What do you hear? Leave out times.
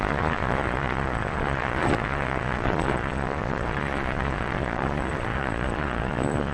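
Yamaha Virago XV1100's air-cooled V-twin engine running steadily at speed, under loud wind noise on the microphone.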